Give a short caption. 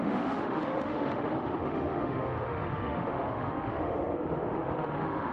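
Douglas A-4 Skyhawk jet passing and climbing away.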